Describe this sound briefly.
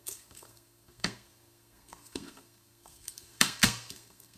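Garlic cloves being peeled by hand on a wooden cutting board.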